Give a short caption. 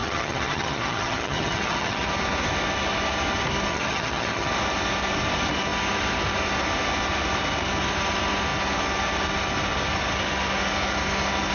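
Roomba robot vacuum running, heard through a phone riding on top of it.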